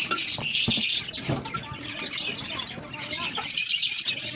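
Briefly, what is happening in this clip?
Many small caged birds chirping and chattering at once, a dense nonstop twittering.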